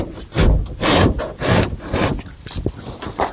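Caravan window pane sliding out of its pivot track along the top of the frame, giving short rubbing scrapes about two a second, with a sharp click about three seconds in.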